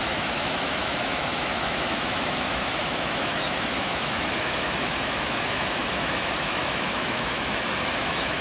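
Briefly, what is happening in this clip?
Steady roar of rushing water from Ganryuji Falls, a tall four-tier waterfall, and its rocky stream.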